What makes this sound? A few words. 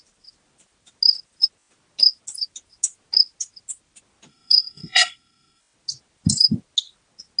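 knife chopping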